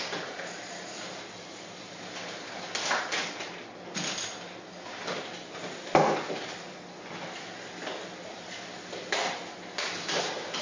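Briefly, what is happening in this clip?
LEGO combat robots fighting with spinning weapons: irregular hard plastic clattering and cracks as the spinners strike each other, with several sharper, louder hits along the way.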